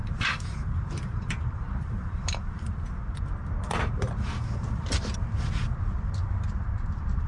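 Scattered light metallic clicks and clinks of hand tools and wheel-hub parts being handled and set down, over a steady low rumble.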